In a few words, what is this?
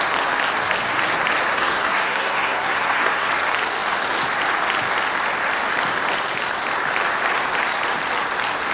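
applause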